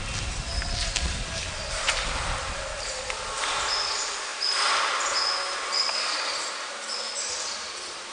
Cerezales del Condado, León, España - Miguel González: Paseo sonoro por el Auditorio de la Fundación Cerezales
Miguel González: Paseo sonoro por el edificio en construcción del Auditorio de la Fundación Cerezales